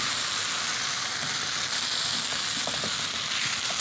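Risotto rice sizzling in the pan with shrimp stock as it is stirred, with small scattered clicks of the stirring against the pan. The stock is being cooked off into the rice before the next spoonful goes in.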